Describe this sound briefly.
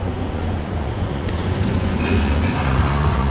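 Street traffic.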